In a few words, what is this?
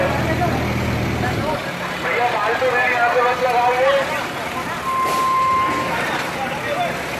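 backhoe loader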